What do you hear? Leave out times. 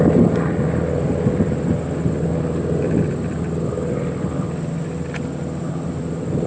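A light single-engine propeller airplane drones steadily while it is still some way off on approach, with gusts of wind buffeting the microphone.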